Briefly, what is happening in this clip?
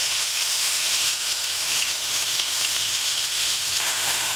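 Masala-coated karimeen (pearl spot) fish shallow-frying in coconut oil in a nonstick pan, sizzling steadily.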